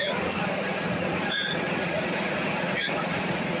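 A truck engine running steadily with a low hum, under an even rush of noise, while the truck moves along a flooded road.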